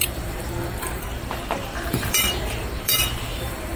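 Spoon and fork clinking against a dinner plate in a few sharp, separate clinks, with quiet between them.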